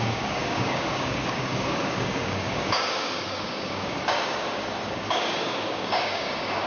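Steady machinery hum and workshop noise in a metal fabrication hall. From about three seconds in come five sharp metallic knocks, roughly a second apart, each with a short ring.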